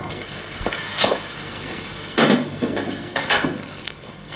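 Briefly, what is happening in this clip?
Kitchen clatter.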